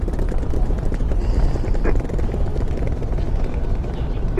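De Havilland Canada Beaver floatplane's radial engine running at low power as it taxis on the water: a low, uneven rumble.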